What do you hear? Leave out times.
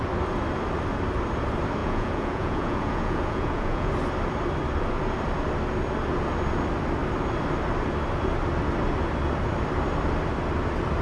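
JR Central 373 series electric train running at steady speed, heard from inside its motor car: a steady running rumble of wheels on rail and running gear.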